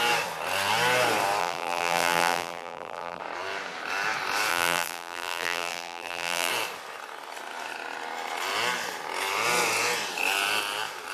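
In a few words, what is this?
small motor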